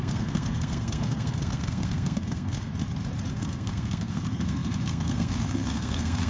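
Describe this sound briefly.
A pulling tractor's WW2 Rolls-Royce Griffon 37-litre V12 aero engine running loud.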